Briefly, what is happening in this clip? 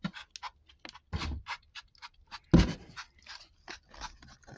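Kitten lapping milk.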